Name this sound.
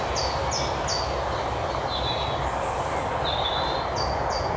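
songbird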